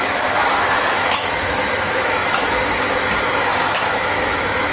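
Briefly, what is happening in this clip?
A couple of light clinks.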